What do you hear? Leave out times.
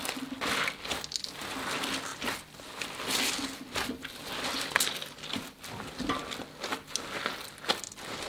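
Hands squeezing and kneading slime mixed with metallic foil confetti: sticky crackling and crinkling.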